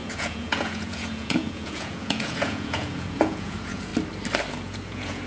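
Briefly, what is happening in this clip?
Spoon scraping and tapping in a plastic bowl of powdered sugar as a fried donut is tossed and coated: scattered light clicks and rubbing over a faint steady low hum.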